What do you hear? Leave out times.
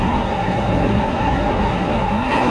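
Kintetsu 23000 series Ise-Shima Liner limited-express train running at steady speed: an even rumble of wheels on rail under a constant hum, with a few sharp clacks as the wheels pass rail joints or points.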